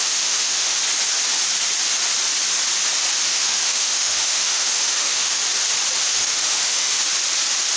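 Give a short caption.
Thin waterfall splashing down a rock face into a pool: a steady rushing of falling water.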